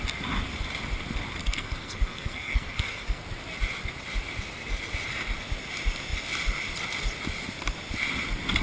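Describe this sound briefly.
Wind and handling rumble on a skier's body-worn action camera microphone.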